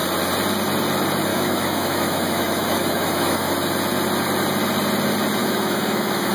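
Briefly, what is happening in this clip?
Diesel engine of a Vermeer WC2300XL whole-tree chipper running steadily.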